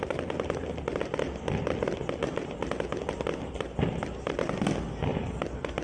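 Fireworks display: a rapid, unbroken run of bangs and crackling pops from many shells bursting at once, over a steady low rumble.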